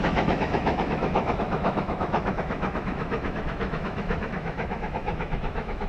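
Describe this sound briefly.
A steam-hauled train rolling past and drawing away, its coach wheels clicking over the rail joints as the sound slowly fades. Later a diesel locomotive's engine is heard approaching and growing gradually louder.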